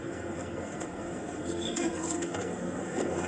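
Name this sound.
handling noise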